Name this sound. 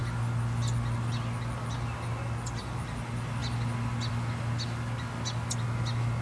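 songbird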